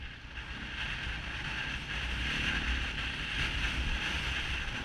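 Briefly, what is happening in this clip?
KTM enduro motorcycle engine running under throttle on a dirt track, with wind buffeting the on-board microphone.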